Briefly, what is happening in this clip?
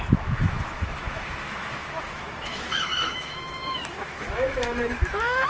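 Backyard chickens.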